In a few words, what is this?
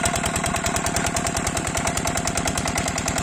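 diesel engine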